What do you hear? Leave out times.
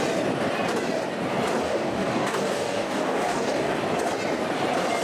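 Double-stack container train rolling past close by: a steady rush of steel wheels on rail, with a regular clicking of wheels over the rail.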